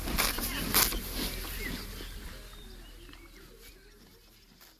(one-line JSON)
{"title": "cisařský ostrov", "description": "two horses on the island near Troja", "latitude": "50.11", "longitude": "14.42", "altitude": "187", "timezone": "Europe/Berlin"}